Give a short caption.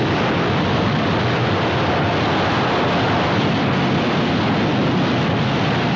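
Oil well blowout.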